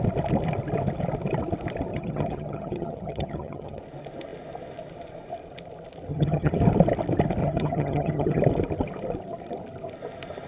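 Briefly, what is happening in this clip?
Scuba diver breathing through a regulator underwater.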